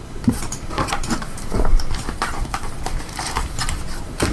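Foil trading-card pack wrappers and cards being handled, with light crinkling and scattered small clicks and ticks.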